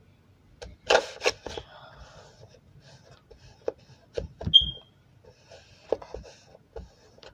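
Pink slime being squeezed and stretched by hand, giving a quick run of sharp crackly pops about half a second in, then scattered single clicks and pops, with one short high squeak about four and a half seconds in.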